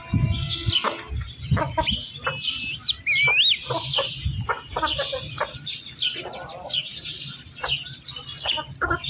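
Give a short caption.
Hens and a rooster clucking as they peck at the ground.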